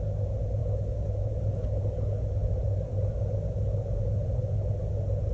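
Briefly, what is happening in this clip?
A steady low hum that holds unchanged throughout, with a fainter band of higher noise above it and no distinct knocks or clicks.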